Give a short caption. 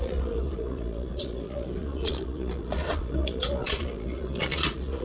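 Crisp fried chicken being picked apart by hand and chewed: irregular small crackles and clicks.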